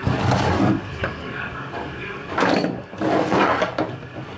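Thick insulated cable being pulled through the core of a microwave-oven transformer and dragged over a wooden bench: irregular rubbing and scraping with light knocks, loudest in a stretch about two and a half seconds in.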